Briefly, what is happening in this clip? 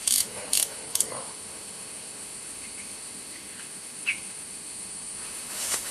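Insects droning steadily at a high pitch in grassland.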